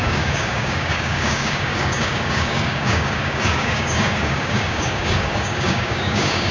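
Covered hopper cars of a grain train rolling past steadily, a continuous rumble with irregular wheel clicks over the rail joints.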